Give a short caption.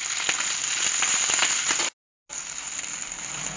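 Slit okra sizzling in hot oil in a wok as it is tipped in.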